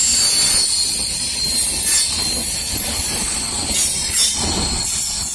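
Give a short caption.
LHB passenger coaches running past on a curve, their wheels squealing in high, shifting tones over the rumble and clatter of the bogies.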